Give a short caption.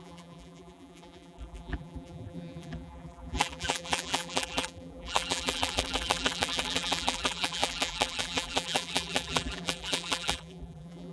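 Airsoft electric rifles (AEGs) firing in rapid bursts.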